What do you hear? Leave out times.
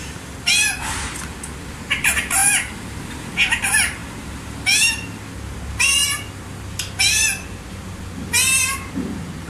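Indian ringneck parrot calling.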